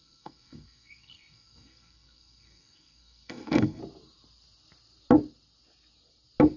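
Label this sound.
wood striking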